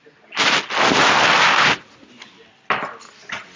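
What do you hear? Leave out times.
Handling noise.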